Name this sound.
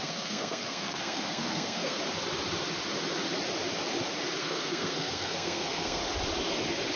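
waterfall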